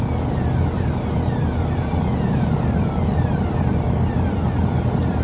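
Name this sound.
engine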